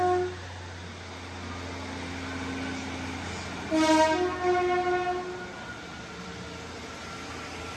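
Train horn sounding a short low-then-high two-note blast right at the start and again about four seconds in, over the steady low hum of an idling diesel engine.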